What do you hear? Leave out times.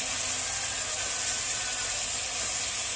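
Chicken and chopped onion frying in oil in a pot, a steady sizzling hiss, stirred now and then with a wooden spoon.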